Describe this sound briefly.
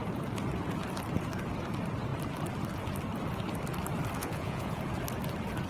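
Steady rush of a stream flowing over rocks, with rain falling and many light raindrop ticks throughout.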